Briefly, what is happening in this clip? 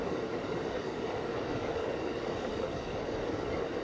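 Amtrak diesel-hauled passenger train passing.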